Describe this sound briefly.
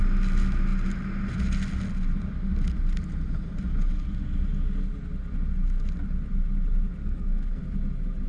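Ford F-550 plow truck's engine running.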